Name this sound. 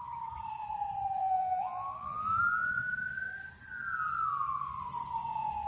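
siren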